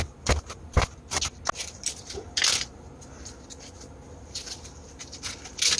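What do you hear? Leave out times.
Kitchen food-prep handling sounds.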